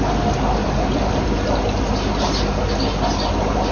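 Aquarium water bubbling steadily from air rising through a sponge filter, over a low steady hum.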